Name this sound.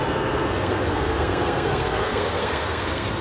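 airplane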